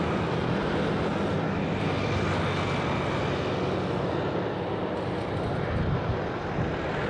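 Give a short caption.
Boeing 737-800 jet engines at takeoff power: a steady, loud roar with a low hum underneath.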